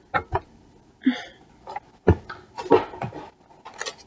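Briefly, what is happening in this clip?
Scattered knocks and rustles of someone rummaging around a sofa.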